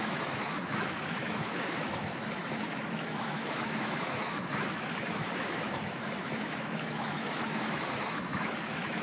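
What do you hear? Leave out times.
Steady running-water sound with slow gentle swells, like an aquarium's flowing water.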